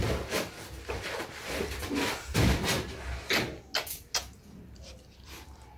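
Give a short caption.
German Shepherd puppy licking and nuzzling a man's face and beard.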